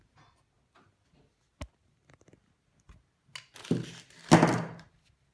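Handling noises while a plastic coolant hose is worked onto a spindle fitting: light ticks, a sharp click about one and a half seconds in, then two loud rubbing scrapes around three and a half and four and a half seconds in.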